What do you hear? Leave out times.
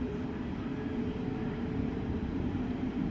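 Berlin S-Bahn class 482 electric train running at speed, heard from inside the carriage: a steady rumble of wheels on the track.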